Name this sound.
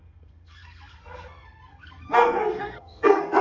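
dog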